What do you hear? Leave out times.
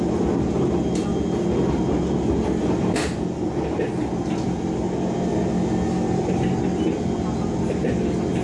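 Singapore MRT train heard from inside a moving car: steady running noise with a constant hum and whine.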